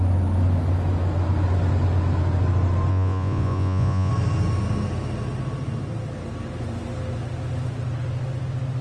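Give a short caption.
MBTA commuter rail train rolling past on the rails over a steady low diesel engine drone.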